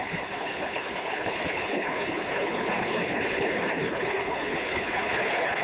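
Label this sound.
train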